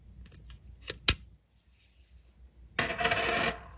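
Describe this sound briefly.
Small plastic clicks from handling a PopSockets PopPuck fidget toy and its keyring carrying case.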